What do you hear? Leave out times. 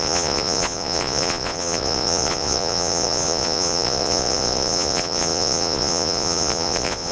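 Car driving on a packed-snow road, heard from inside the cabin: a steady high-pitched whine over low, even road noise, with scattered light clicks.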